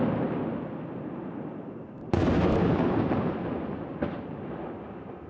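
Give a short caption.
Aerial fireworks shells bursting in a display.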